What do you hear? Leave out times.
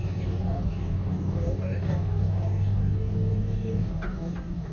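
Bus engine droning steadily, heard from inside the passenger cabin, with passengers talking over it.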